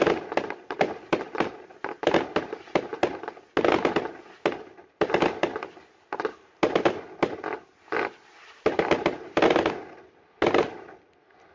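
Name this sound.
fireworks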